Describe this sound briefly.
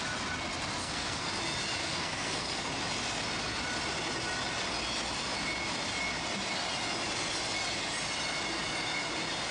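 CSX intermodal freight train's double-stack and trailer cars rolling past at speed, wheels clattering steadily on the rails, with a faint wheel squeal now and then.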